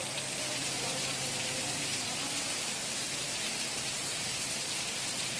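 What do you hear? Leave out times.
Heavy rain pouring down steadily, a dense, even hiss of drops falling on pool water and wet paving.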